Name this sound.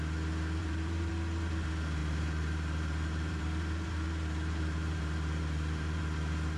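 car engine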